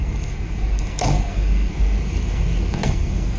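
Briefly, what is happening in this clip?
Handling noise from unboxing: a few scattered sharp clicks and knocks, about five.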